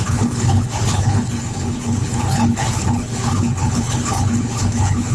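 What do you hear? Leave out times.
Circle-track race car's carbureted engine, fired up for the first time after its build, running at a steady idle.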